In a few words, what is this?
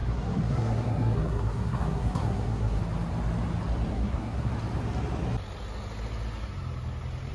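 road traffic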